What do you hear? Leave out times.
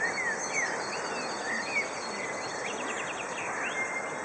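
Outdoor ambience of birds chirping and singing in the trees: many short calls scattered throughout, over a steady background hiss.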